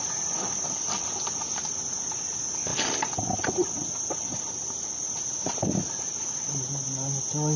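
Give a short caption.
Steady, high-pitched chorus of forest insects, unbroken throughout. Scattered knocks and rustles of footsteps and handholds on fallen logs and undergrowth sound over it.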